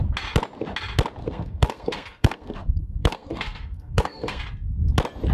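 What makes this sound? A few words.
pistol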